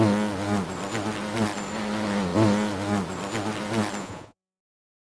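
Buzzing of bees, a loud low hum whose pitch keeps wavering up and down, cutting off abruptly about four seconds in.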